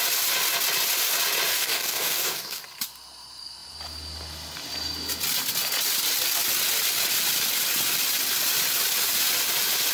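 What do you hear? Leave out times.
Ground firework battery of 25 mm fountain tubes spewing red stars with a loud, steady hiss.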